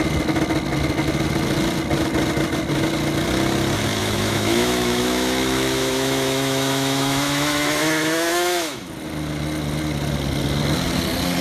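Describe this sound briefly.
Super Tigre G90 two-stroke glow engine with a Hatori tuned pipe, turning an 11x13 propeller on an RC aerobatic model held on the ground.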